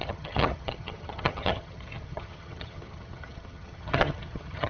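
Irregular light clicks and knocks of a door's lock and handle being worked as the door is opened. More knocks follow about four seconds in.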